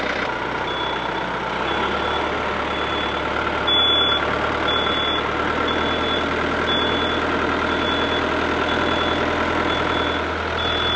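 Yanmar YT359 tractor's diesel engine running steadily, with its safety beeper sounding a short high-pitched beep about every two-thirds of a second from about a second in.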